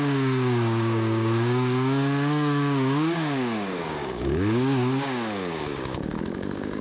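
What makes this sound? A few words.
chainsaw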